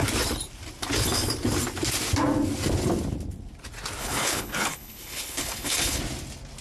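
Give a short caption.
Rummaging through trash in a dumpster: irregular knocks, clatter and rustling as boxes and items are moved, with some glassy clinks.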